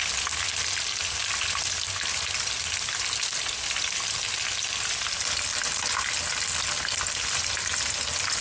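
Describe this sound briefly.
Whole scored fish shallow-frying in hot oil in a nonstick pan.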